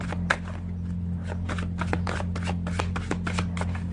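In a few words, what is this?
playing cards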